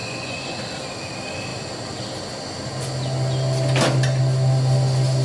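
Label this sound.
hum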